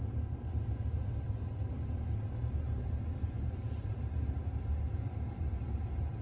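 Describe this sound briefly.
Steady low rumble of a vehicle cab while driving slowly, the engine and road noise heard from inside.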